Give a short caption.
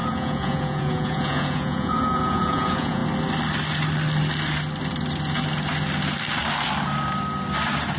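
ASV RT-135 compact track loader running hard with its forestry mulcher head spinning, grinding through brush with a few louder crunches. Its backup alarm beeps in short runs as it reverses.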